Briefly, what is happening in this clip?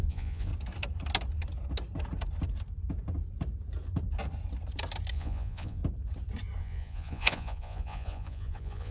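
Scattered clicks, rattles and knocks of plastic dash trim and loose parts being handled while the car's dash is taken apart, over a steady low rumble.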